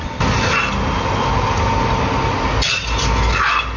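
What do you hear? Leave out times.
Metal ladle and spoon scraping and clinking against a clay mortar and stirring a pan of curry.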